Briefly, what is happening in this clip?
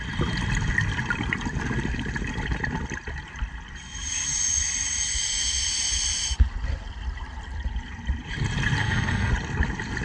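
A scuba diver breathing through an open-circuit regulator underwater: a rush of exhaled bubbles.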